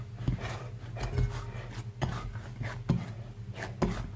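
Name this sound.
dough kneading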